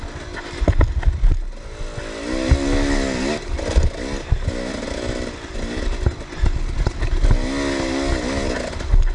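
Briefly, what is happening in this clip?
Off-road dirt bike engine, heard from on the bike, revving up and dropping back again and again as it is ridden hard over a rough trail. Frequent knocks and rattles from the bike bouncing over the bumps.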